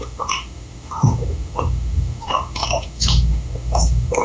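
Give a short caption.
A person chewing a mouthful of chicken burger close to the microphone: faint, irregular wet clicks and smacks.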